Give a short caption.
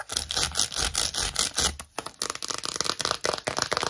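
Fast tapping and scratching with long false fingernails on a plastic phone case, a rapid run of clicks.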